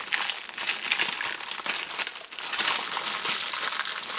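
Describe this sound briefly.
Clear plastic bag crinkling and rustling continuously and irregularly as a rack-mount patchbay is worked out of it.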